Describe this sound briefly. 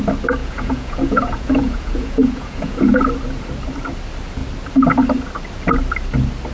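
Water sloshing and splashing against a boat's hull beside its paddle wheel, in irregular small slaps over a low rumble, with no engine running.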